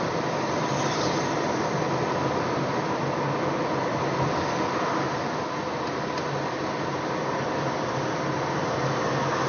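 Car driving along a road, heard from inside the cabin: a steady drone of engine and tyre noise.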